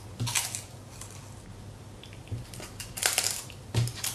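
Puffed rice cake being bitten and chewed: a few short, dry crunches with quiet gaps, one about half a second in and a quick run of them in the last second and a half.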